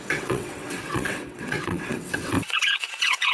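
Kitchen utensil scraping and rubbing through mascarpone cream in a bowl, with small clicks against the bowl. About two and a half seconds in, the low sound drops out abruptly and rapid high squeaky chirps take over.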